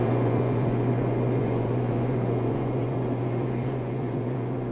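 Inside the cabin of a Nissan Skyline R34 with a built RB32/26 straight-six: the engine drones steadily at a light-throttle cruise under road noise, slowly getting quieter. The car is being nursed along gently on a snapped axle.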